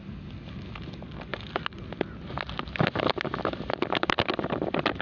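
Sulphur 80% WDG fungicide granules pouring out of a plastic bag onto a heap of sand: a pattering of many small ticks, sparse at first and thickest in the second half.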